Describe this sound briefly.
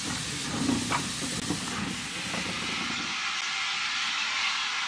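Standing steam locomotives hissing steadily as steam escapes.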